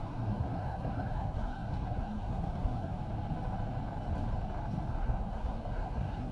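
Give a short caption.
Busy warehouse-store din: many shoppers' voices chattering indistinctly over a steady low rumble of shopping trolleys rolling on a concrete floor.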